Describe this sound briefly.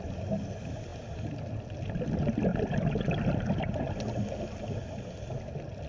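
Scuba divers' exhaled air bubbling out of their regulators, heard underwater through a GoPro housing.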